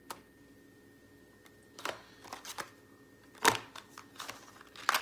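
Plastic-and-card blister packs being handled and set down on a towel: a few scattered light taps and rustles, the sharpest a little under four seconds in.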